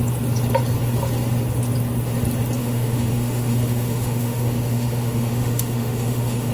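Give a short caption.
Minced garlic sizzling in olive oil in a metal pot, over a steady low hum.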